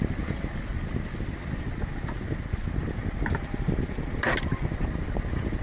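Light metallic clicks and one sharper clink, about four seconds in, as tools and metal parts are handled during scooter engine assembly, over a steady low rumble like wind on the microphone.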